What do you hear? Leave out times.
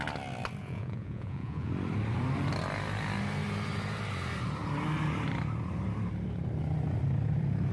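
Several motorcycle and quad-bike engines running close by in a group ride, loud and continuous, with the revs rising and falling.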